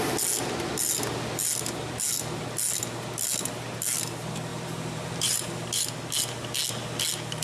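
Hand ratchet clicking in short strokes as a spark plug socket is turned slowly by hand, with a pause about four seconds in and quicker strokes after it. The plug is going in stiffly in a hole whose first thread the technician believes is damaged.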